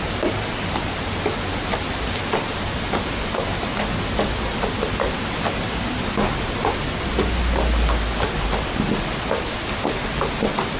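Iceberg slime being pressed and poked with the fingers, giving crisp, irregular clicks a few times a second: a very clicky slime. A steady hiss sits beneath the clicks.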